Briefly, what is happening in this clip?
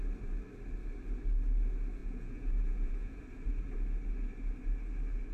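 Steady drone of farm machinery as a John Deere combine unloads grain from its auger into a moving grain cart, over a fluctuating low rumble.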